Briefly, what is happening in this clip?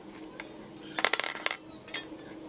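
Steel workshop parts being handled: scattered metal clinks and knocks over a steady low hum.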